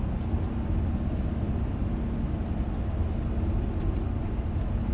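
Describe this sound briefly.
Steady engine and road noise inside a moving vehicle's cabin: an even low rumble with a fainter hiss of tyres and air over it.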